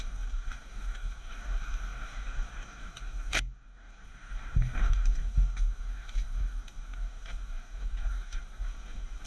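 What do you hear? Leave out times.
Mountain bike descending a rough trail, heard from the rider's onboard camera: a constant rumble of wind and trail buffeting on the microphone, with tyre noise and frequent chain and frame rattles.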